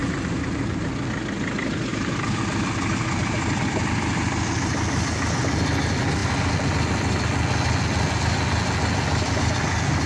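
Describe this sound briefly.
MTZ-52 tractor's four-cylinder diesel engine idling steadily.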